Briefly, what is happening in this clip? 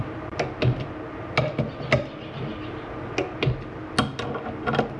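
Ratchet wrench clicking in short runs, mixed with scattered metal clinks, as the bolts of the oil pump cover on a Corvair flat-six engine block are run down and tightened.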